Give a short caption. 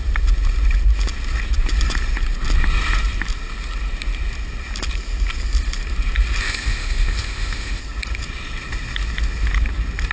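Skis running and hissing through wet snow while skiing downhill in the rain, with wind buffeting the action-camera microphone in a low rumble and scattered sharp taps, likely raindrops hitting the camera housing.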